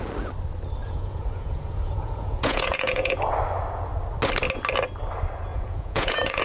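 Three gunshots from a 300 Blackout AR pistol with a 4.75-inch Mos-Tek barrel, fired about a second and three-quarters apart, each trailing off briefly.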